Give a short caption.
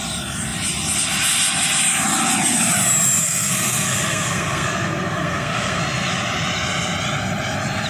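Large electric ducted-fan RC jet, a 100 mm WeMoTec Midi Evo fan, flying past.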